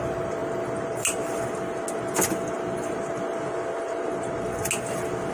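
Scissors snipping through dill stems: three short snips, about half a second in, midway, and about four and a half seconds in.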